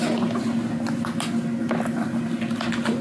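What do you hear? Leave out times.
Clear plastic tray of a Pokémon card box being handled: scattered light clicks and crinkles over a faint steady hum.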